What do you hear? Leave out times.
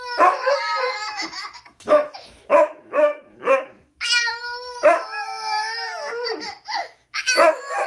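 A husky howling and 'talking' in a run of long, wavering howls that slide down in pitch, broken up by shorter yips and yowls, trading back and forth with a toddler who yells and babbles back at it.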